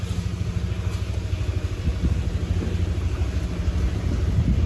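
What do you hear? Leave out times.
Motor scooter engines in a narrow alley.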